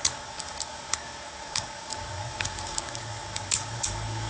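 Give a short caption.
Lock pick and tension wrench working the six pin tumblers of an American 2500 puck lock: sharp metallic clicks that come singly or in quick little clusters at uneven intervals.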